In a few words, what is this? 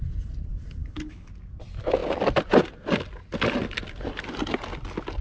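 plastic wrap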